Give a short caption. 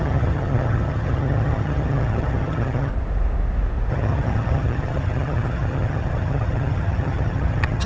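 Railway station ambience: a steady low rumble of diesel trains.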